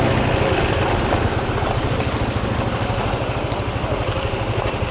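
Motorcycle engine running steadily at low speed, a low, evenly pulsing putter.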